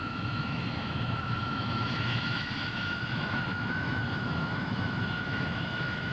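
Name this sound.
aircraft engine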